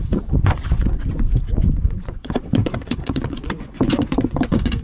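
A fish flapping on a boat's fiberglass deck: a rapid, irregular run of slaps and clicks lasting about two and a half seconds, starting a couple of seconds in, over a low rumble of wind on the microphone.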